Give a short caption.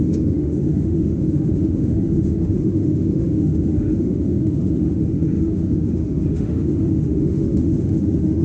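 Airliner cabin noise in flight, heard from inside the cabin: a steady low rumble of engines and rushing air.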